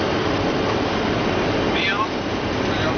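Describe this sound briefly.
Steady, loud noise of engines and airflow inside a Boeing 737 cockpit as the jet rolls along the ground after landing.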